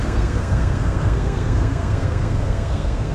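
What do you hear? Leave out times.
Steady city street traffic and road noise heard while moving along the road, with a heavy low rumble.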